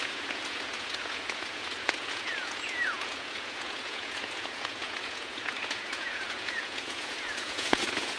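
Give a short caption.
Forest-floor ambience: a steady hiss with scattered sharp crackles and clicks.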